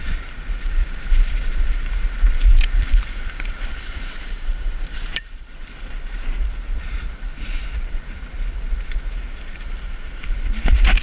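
Bicycle ride on a rough riverside path heard through a handlebar-mounted action camera: wind buffeting the microphone, with sharp knocks and rattles from the bike over bumps, loudest a little past the start and again near the end, over the steady rush of the river. A brief high squeal sounds near the end.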